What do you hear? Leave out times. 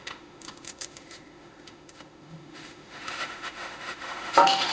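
Bursts of crinkling and crackling as a paper wrapper of dry noodles is handled and the strands are dropped into a steel pot.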